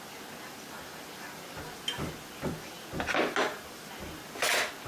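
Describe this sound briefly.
Hand plane shooting the 45-degree mitre edge of a wooden panel on a shooting board, each stroke a short scraping cut that takes a shaving and cleans table-saw marks off the bevel.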